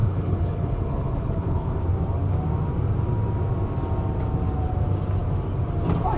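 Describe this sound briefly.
Interior of a city bus on the move: a steady low rumble of drivetrain and road, with a faint whine whose pitch slowly rises and falls as the bus changes speed.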